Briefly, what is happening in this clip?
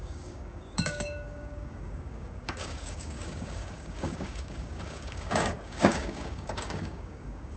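Tableware clinking.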